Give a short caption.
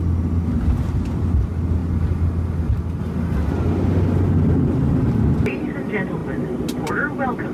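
Bombardier Q400 turboprop engines heard from inside the cabin on landing.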